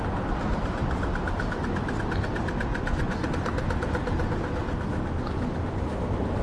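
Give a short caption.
City street traffic.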